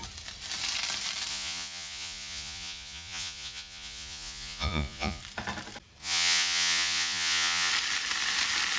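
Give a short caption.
Sliced onion sizzling in hot oil in a stainless-steel frying pan.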